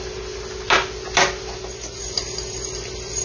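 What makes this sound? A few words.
teaspoon and teapot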